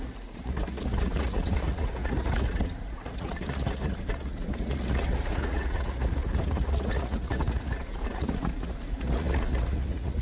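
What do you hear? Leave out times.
Mountain bike descending a rough dirt and rock downhill trail, heard from a camera on the rider: heavy wind buffeting on the microphone with tyres rolling over loose dirt and stones and the bike rattling and knocking over bumps.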